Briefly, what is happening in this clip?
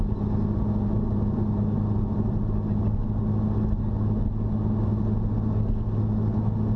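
Car cruising at a steady highway speed of about 90 km/h: a steady engine drone with two constant low hum tones, under a continuous wash of tyre and road noise.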